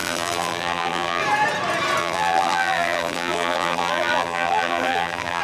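Stadium crowd: many voices shouting and chattering over one another.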